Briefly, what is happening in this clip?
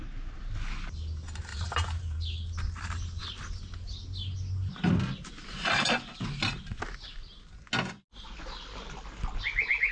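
Small birds chirping.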